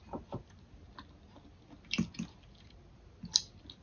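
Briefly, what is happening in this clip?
Metal fork clinking and scraping against a glass salad bowl while the salad is stirred and picked at.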